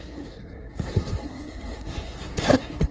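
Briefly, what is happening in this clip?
Paper towel rustling and rubbing against a clear plastic fountain pen barrel and parts as they are wiped clean of ink.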